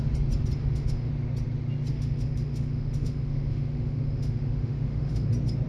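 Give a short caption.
Electric hair clipper running steadily with a low hum, cutting a fade, with light irregular ticks throughout.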